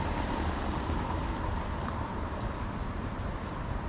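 Steady city street ambience, mostly a low, even rumble of road traffic.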